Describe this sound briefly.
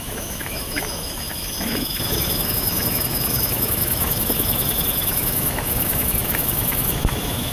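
Night insects, crickets, chirping in steady repeating pulses that break off and change abruptly a few times, over faint rustling and occasional small clicks.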